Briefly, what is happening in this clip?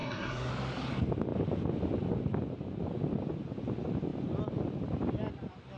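Carrier split-type air conditioner outdoor unit running.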